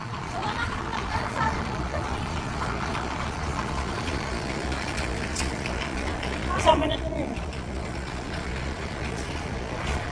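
Bus terminal ambience: a steady low rumble of large vehicle engines under scattered voices, with one short call about six and a half seconds in.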